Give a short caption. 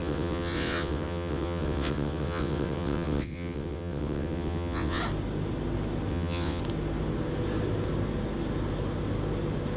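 Hand-tool work on excavator hydraulic hoses and pipes: sharp metallic clicks and a few short scraping hisses over a steady machine drone with a low hum.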